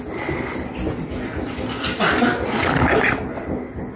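Small dog barking and growling in a short run of bursts about two seconds in, its way of demanding food.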